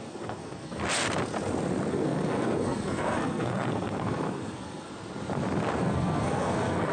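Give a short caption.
Wind buffeting the microphone of a phone filming from a moving motorcycle on an open highway, a steady loud rush with road noise underneath.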